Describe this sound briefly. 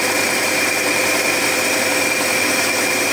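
Myford ML7 metal lathe running at about 1100 rpm while a carbide tool turns down an aluminium bar: a steady mechanical whine with a held tone.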